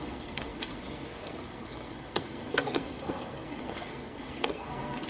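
A few faint, scattered metallic clicks as a small 8 mm bolt is handled and fitted by hand into a YZ250F's aluminium engine crankcase.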